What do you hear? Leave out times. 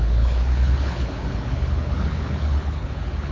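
City buses and a minibus running close by in street traffic: a steady deep engine rumble over general road noise.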